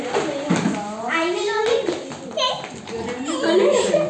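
Children's voices: several kids talking and calling out indistinctly while they play.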